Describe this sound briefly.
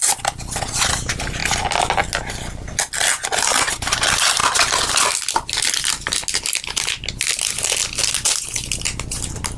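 Packaging being torn open and crinkled by hand as a small boxed collectible is unwrapped: irregular tearing, rustling and crackling.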